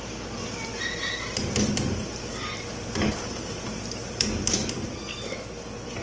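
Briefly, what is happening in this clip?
Eggplant slices frying in oil in a pan with a steady sizzle, and a slotted spatula knocking and scraping against the pan several times as slices are lifted out.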